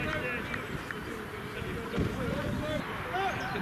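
Indistinct shouting from rugby players and spectators on the pitch, with no clear words, and a single dull thump about two seconds in.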